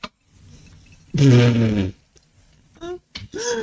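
A man's loud, drawn-out groan falling in pitch, about one and a half seconds in, followed by two short vocal sounds near the end. A single click comes right at the start.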